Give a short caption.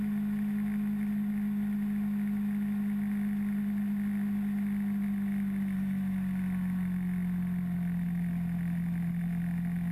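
Sport motorcycle engine running at a steady cruise.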